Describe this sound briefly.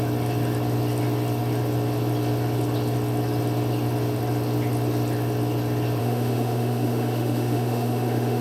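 Aquarium pump running with a steady, even hum, and water moving through the tank.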